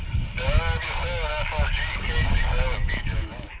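A high-pitched voice making wordless, rising-and-falling sounds for about two seconds, starting about half a second in, over a steady low wind rumble on the microphone.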